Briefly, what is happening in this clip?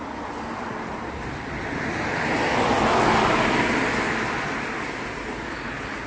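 A car driving past close by.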